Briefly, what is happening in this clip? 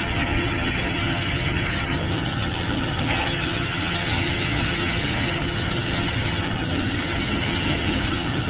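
Draper WTL330A mini wood lathe running steadily while a gouge cuts a spinning maple blank on a faceplate. The hiss of the cut comes and goes as the tool is worked.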